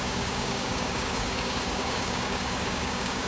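Fishing boat's engine running steadily: a constant low drone with an even hiss over it.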